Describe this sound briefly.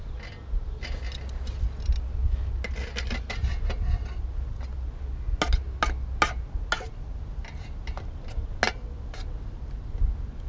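Metal spoon stirring baked beans in a small camping saucepan: soft scraping.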